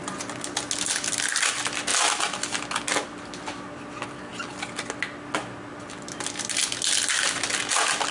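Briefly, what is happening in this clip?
Panini Contenders hockey cards being handled and shuffled through by hand, giving scattered clicks and flicks of card edges.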